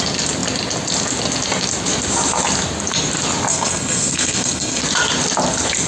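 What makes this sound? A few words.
boiling sauce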